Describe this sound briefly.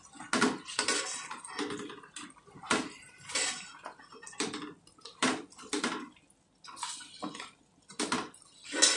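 Slotted spatula stirring mutton pieces in thick gravy in a non-stick kadhai: irregular short scrapes, taps and wet squelches, one after another with short gaps.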